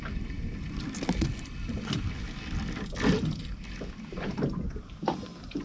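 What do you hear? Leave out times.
Fishing tackle being handled on a small moored fishing boat: irregular small knocks and rustles over a steady low rumble of wind and water.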